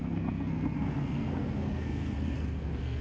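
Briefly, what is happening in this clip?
Sport motorcycle with an aftermarket exhaust, heard from a camera mounted on the bike at road speed over steady wind noise.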